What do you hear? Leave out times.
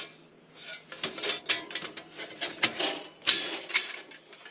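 Stainless steel panels of a flat-pack charcoal grill being fitted together by hand: a busy, irregular run of metal clanks, clicks and scrapes as the sheet-steel pieces slot and lock into place.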